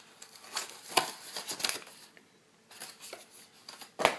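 Plastic packaging handled by hand: short crinkles and rustles with a few sharp clicks, and a brief quiet spell about halfway through.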